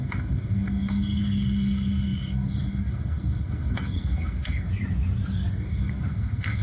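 Muffled underwater sound picked up by a camera submerged in a swimming pool: a steady low rumble with a few sharp clicks and a brief steady hum from about one to three seconds in.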